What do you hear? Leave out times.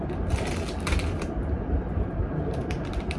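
A small clear plastic bag crinkling and crackling in irregular bursts as earrings are put into it by hand.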